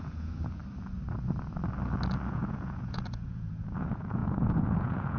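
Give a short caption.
Wind buffeting and road rumble on a helmet-mounted action camera's microphone while cycling.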